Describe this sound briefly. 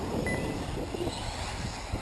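Wind buffeting the microphone over the outdoor sound of 1/8-scale electric RC buggies racing on a dirt track.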